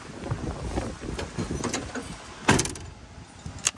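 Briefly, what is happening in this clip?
Rear cargo doors of a Ford Transit 250 van being shut.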